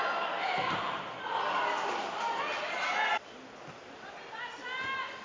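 Several voices shouting and calling out over each other on a football pitch, with a couple of thuds. The sound cuts off suddenly about three and a half seconds in, then single shouted calls follow.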